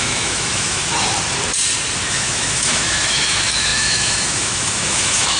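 Pig-feed dispenser running, pelleted feed pouring from it into a concrete trough with a steady mechanical rumble. A single sharp click comes about two seconds in.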